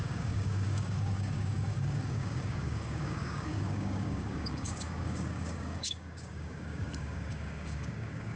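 Steady low rumble of outdoor background noise, with a brief high chirp about five seconds in and a single sharp click a second later.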